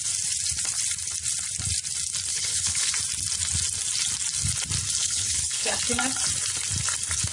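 Hot oil sizzling steadily with fine crackles in a kadai as a tadka fries: mustard seeds, urad and chana dal, curry leaves, green chilies and dry red chilies.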